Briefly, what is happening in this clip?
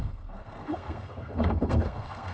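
Rowboat being rowed.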